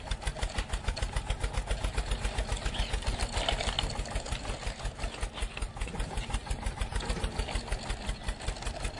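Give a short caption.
Tractor engine sound running at a steady idle-like putt-putt, a fast even beat of low thumps, as the toy tractor pulls its loaded trolley along.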